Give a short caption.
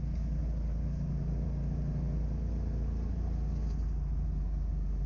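Side-by-side UTV engine running as it crawls along a rough trail, heard from inside the cab.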